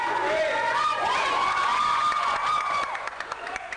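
Basketball crowd in a gym shouting and cheering loudly, many high-pitched voices at once. The cheering dies down about three seconds in, with a few sharp knocks.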